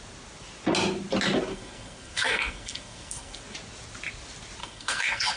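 A few brief wet splashes and squelches as hands lather shampoo into a baby monkey's wet fur in a sink, about a second in, twice more over the next two seconds, and again near the end.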